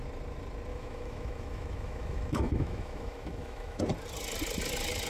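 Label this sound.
knock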